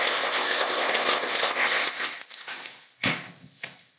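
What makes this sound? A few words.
scraping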